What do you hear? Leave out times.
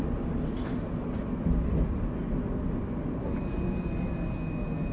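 Alstom Citadis tram of the Paris T3a line running on its rails.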